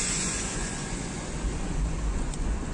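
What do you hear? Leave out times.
Steady road and engine noise heard from inside a moving car.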